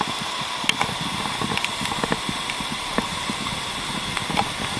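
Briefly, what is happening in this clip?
Handling noise from a handheld camera on the move: scattered clicks and rustles.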